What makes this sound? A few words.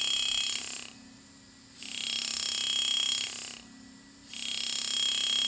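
pneumatic engraver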